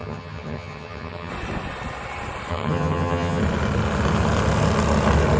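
Bobcat T650 compact track loader's diesel engine running. It grows louder with a heavier low rumble about two and a half seconds in.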